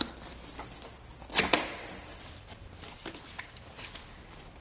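Hard cardboard box lid and flaps being pulled open by hand: a few sharp scrapes and clicks, the loudest about one and a half seconds in, over a faint low hum.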